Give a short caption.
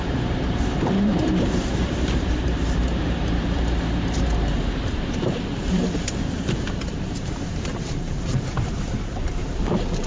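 Car driving on wet, slushy streets, heard from inside the cabin: a steady low engine and road rumble, with scattered sharp ticks and clicks at irregular intervals.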